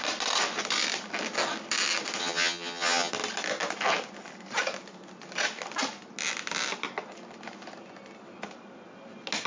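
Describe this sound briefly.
Pink latex modelling balloons being twisted and handled, the latex rubbing and squeaking against itself in irregular bursts with short pauses between them.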